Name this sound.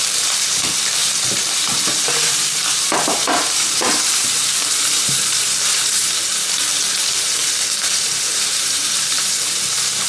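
frying meat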